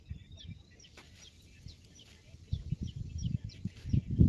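A bird calling over and over, a short falling chirp about twice a second, with a low rumbling thumping that swells near the end and is the loudest sound.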